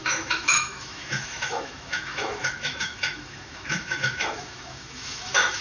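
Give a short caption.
Hunter Mayfair ceiling fan being handled at its light kit: a run of light, irregular clicks and clinks.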